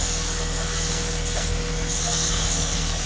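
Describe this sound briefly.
Paint spray gun hissing in several short bursts, with the steady low hum of an engine or motor running underneath.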